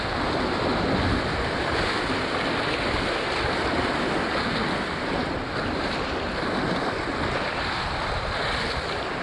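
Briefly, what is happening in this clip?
Steady rushing and splashing of river whitewater as a kayak runs a rapid, waves breaking against and over its bow.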